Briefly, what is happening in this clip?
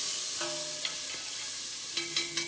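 Garlic sizzling loudly in hot oil in a frying pan.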